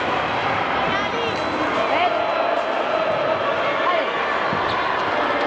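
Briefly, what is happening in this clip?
Busy fencing-hall ambience: a steady wash of overlapping voices and calls from teams and spectators, broken by repeated sharp knocks of fencers' feet stamping on the piste.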